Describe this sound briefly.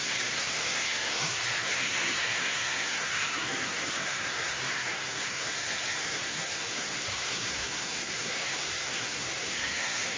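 Torrential rain pouring down in a steady, even hiss.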